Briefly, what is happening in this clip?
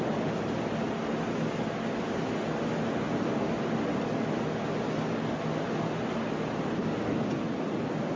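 Strong wind buffeting the microphone over the wash of rough sea against the hulls, a steady noisy rush with a faint low hum underneath.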